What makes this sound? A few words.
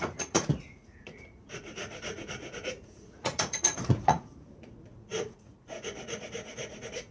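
file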